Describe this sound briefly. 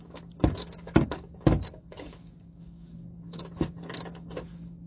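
Ratchet wrench with a 10 mm socket clicking and clinking in short, irregular spells as it backs out the 10 mm bolts of a plastic wheel-well splash shield.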